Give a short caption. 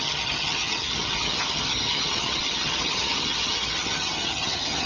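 Large sawmill band saw running steadily and ripping trembesi (rain tree) wood, a continuous hissing whine of the blade in the timber.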